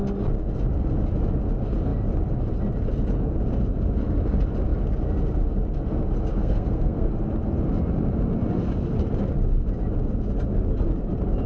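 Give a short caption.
Group N Subaru WRX STI rally car's turbocharged flat-four engine heard from inside the cabin at speed on a gravel stage, its pitch climbing and dropping again and again with throttle and gear changes. Tyre and gravel noise from the car's floor runs underneath, with scattered sharp clicks from stones.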